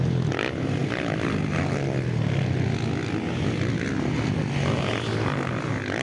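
Motocross dirt bike engines revving hard as the bikes race past and over the jumps, their pitch rising and falling.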